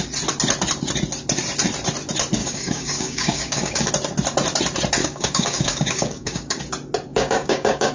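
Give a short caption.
Small wire whisk beating mashed potatoes in a stainless steel saucepan.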